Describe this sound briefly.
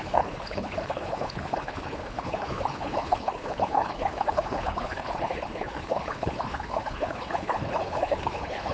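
Dense, steady crackling and popping of gas bubbles rising to the surface of a shallow flooded field and breaking there.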